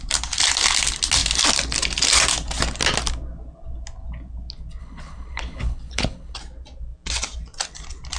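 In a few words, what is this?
card pack wrapper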